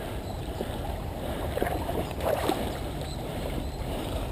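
Water of a shallow, clear creek running and lapping, over a steady low rumble.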